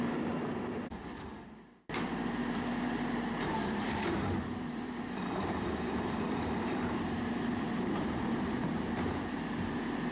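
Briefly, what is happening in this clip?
Garbage truck engine running steadily with a constant hum, under the knocks and clacks of plastic wheeled carts being handled and tipped into the rear hopper by the hydraulic cart tipper.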